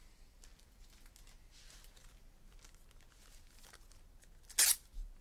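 Trading-card packaging being handled: light rustling and small crinkles, then one short, loud rip of wrapper about four and a half seconds in, with a smaller one just after.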